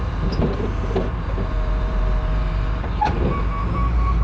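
Wheel loader's engine running steadily under load as its forks lift a steel dump bed off a truck chassis, with a few short metal clunks and a thin steady whine in the second half.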